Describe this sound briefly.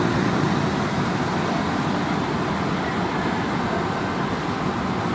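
Steady wash of distant road traffic noise, with no distinct vehicle standing out.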